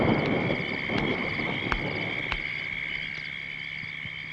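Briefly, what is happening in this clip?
Night chorus of frogs croaking and insects chirring steadily.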